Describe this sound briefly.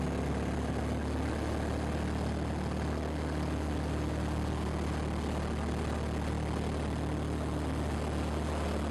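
Piper Cub's piston engine and propeller running at full takeoff power, heard from inside the cabin: a loud, steady drone through the takeoff roll and climb-out.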